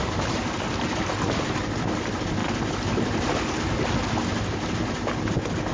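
A boat moving across choppy water: wind buffeting the microphone and water splashing against the hull over a low, steady hum. There are scattered small knocks throughout.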